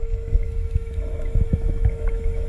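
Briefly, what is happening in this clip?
Underwater sound of a cave dive heard through the camera's housing.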